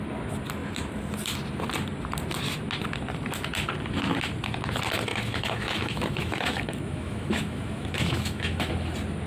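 Thin plastic protective film on a new smartphone crinkling and crackling as it is handled and peeled off, with irregular sharp clicks that come thickest in the middle.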